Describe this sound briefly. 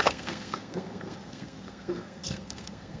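Split-wood kindling burning in a small steel folding wood stove.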